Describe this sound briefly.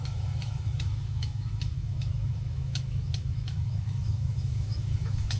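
Steady low wind rumble on the microphone.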